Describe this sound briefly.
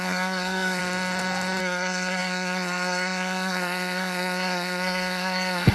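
Automatic MIG welding arc on a hydraulic cylinder piston rod, buzzing steadily and evenly as the CNC welder runs a circular seam.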